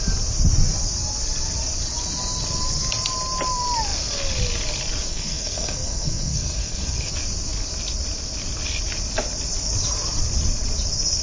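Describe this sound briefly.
Chorus of summer cicadas buzzing high and steady.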